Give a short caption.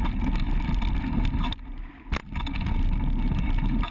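Loud wind buffeting on a camera-mounted microphone during a fast downhill mountain bike ride on a dirt trail, mixed with the rumble of tyres on dirt and rattles and knocks from the bike. The noise drops away briefly several times.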